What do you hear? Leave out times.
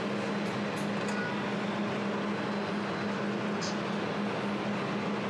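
A 200 W desktop jewelry laser welder powered up and idling: a steady machine hum with an even hiss.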